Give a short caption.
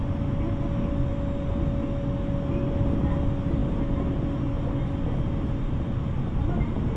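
Interior running sound of a JR East 701-series electric multiple unit motor car with a renewed VVVF inverter: a steady rumble of wheels on rail and a couple of even humming tones from the drive under the floor, the train holding a steady speed.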